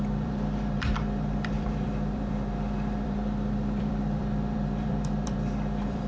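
A few short computer keyboard key clicks, a pair about half a second in and a couple more near the end, over a steady low electrical hum.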